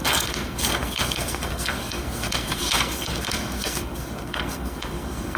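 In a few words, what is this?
paper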